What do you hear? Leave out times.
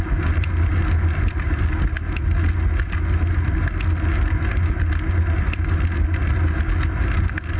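Loud, steady low rumble of wind and road vibration picked up by a GoPro Hero 2 mounted on a moving bicycle's seat post, with small rattling clicks.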